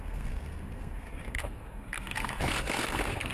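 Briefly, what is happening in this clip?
Steady low road rumble inside a moving car.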